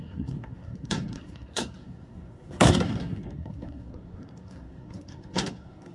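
Metal clanks and knocks of a truck's side equipment-compartment door being unlatched and opened by hand: a few sharp knocks, the loudest about two and a half seconds in with a short ringing tail, and another near the end.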